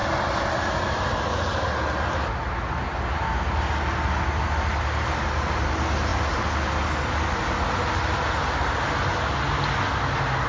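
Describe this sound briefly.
Steady noise of busy multi-lane highway traffic, with cars and heavy trucks passing.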